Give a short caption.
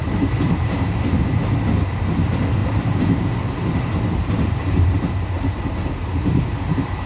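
Ride noise inside a moving ONCF passenger train carriage: a steady low rumble of wheels on rail and the running carriage.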